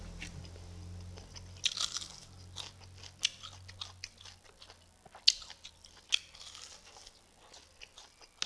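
Close-miked chewing and biting of a crispy chicken wing: wet mouth sounds broken by many sharp crunches and clicks, irregularly spaced.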